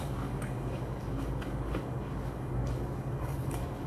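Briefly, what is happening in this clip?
Biting and chewing raw bitter melon: crisp crunches and wet chewing.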